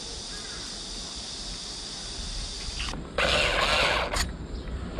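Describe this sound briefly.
Cicadas buzzing in a steady high drone that cuts in and out, over small clicks and rustles of gloved hands handling motorcycle wiring.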